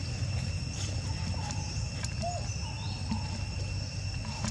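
A steady insect drone in two high, unbroken tones, over a low rumble of outdoor noise, with faint short chirps and a few light clicks scattered through.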